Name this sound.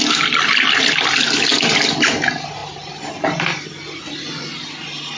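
water tap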